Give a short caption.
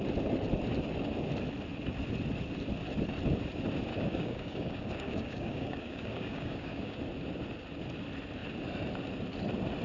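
Wind buffeting the microphone and knobby tyres rolling over loose dirt as a Mojo HD mountain bike descends a trail.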